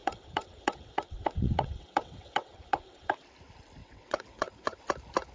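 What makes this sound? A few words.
knife chopping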